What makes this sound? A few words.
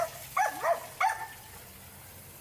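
dog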